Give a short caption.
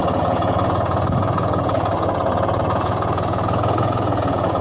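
A motor vehicle engine idling steadily.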